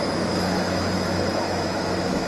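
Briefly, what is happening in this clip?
Class 175 Coradia diesel multiple unit pulling out of the station under power.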